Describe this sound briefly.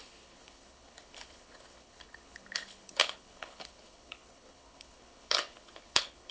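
Makeup packaging handled on a tabletop: scattered clicks and taps of plastic compacts and bottles being opened, picked up and set down.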